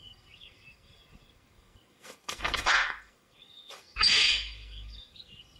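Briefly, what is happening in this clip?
Two sword swishes from a kung fu film soundtrack.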